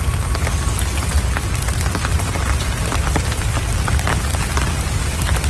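Heavy rain pouring down: a steady hiss dotted with many sharp drop ticks, over a low rumble.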